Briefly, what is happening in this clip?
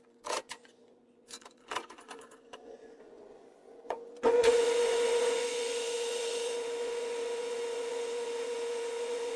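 Clicks and knocks as a small brass part is handled and set into a collet in a metal lathe.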